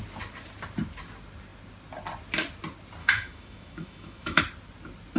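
Hand screwdriver turning the screws back into a Wahl Senior hair clipper's housing: faint, irregular clicks and scrapes of the tip in the screw heads, with a few sharper ticks in the second half.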